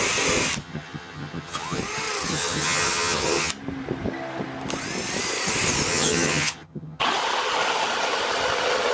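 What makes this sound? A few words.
nail gun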